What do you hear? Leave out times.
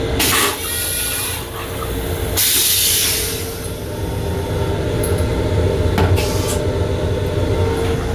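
LIRR M7 railcar toilet flushing, with several short bursts of hissing water spray and air. They sound over the steady low rumble and hum of the railcar.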